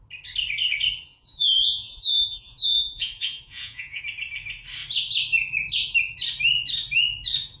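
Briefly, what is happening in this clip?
A caged wambi mini singing loud, clear, varied phrases of quick whistled notes, broken by short pauses.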